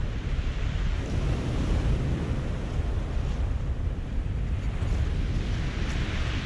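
Ocean surf breaking and washing up a pebble beach, with wind buffeting the microphone in a steady low rumble. A wash of surf swells louder near the end.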